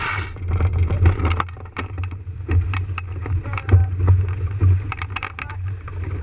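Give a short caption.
Wind buffeting the boat-mounted GoPro's microphone as a 29er skiff sails fast, with water spray hissing along the hull and many sharp, irregular splashes and knocks from the chop.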